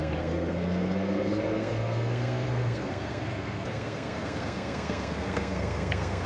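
Car engine running as a Chevrolet Camaro Z28 V8 drives slowly past, its pitch rising and falling with the throttle, then dropping to a lower, steadier note about three seconds in.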